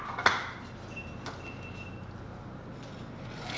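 Wire whisk knocking and scraping against a ceramic mixing bowl of beaten eggs: two sharp clinks near the start, then quieter stirring that grows louder near the end.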